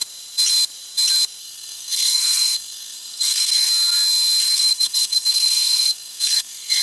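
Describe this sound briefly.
MIG welder arc on steel, hissing and crackling in a string of short runs broken by brief pauses.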